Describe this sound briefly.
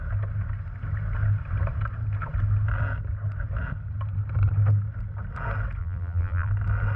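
Sailing dinghy hull moving fast through choppy water: water rushing and slapping along the hull in uneven splashes, over a steady rumble of wind buffeting the microphone.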